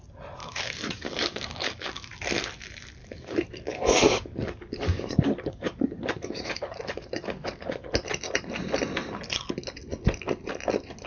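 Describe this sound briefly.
Close-miked eating sounds.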